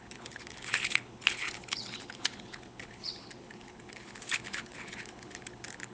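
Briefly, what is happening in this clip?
Plastic clicking and clacking of an Evil Twin puzzle, two fused 24 mm 2x2 cubes with 3D-printed extensions, as its layers are turned by hand, in quick irregular clicks.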